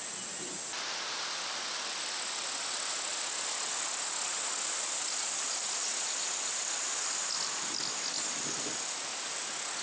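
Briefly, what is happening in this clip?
Outdoor ambience.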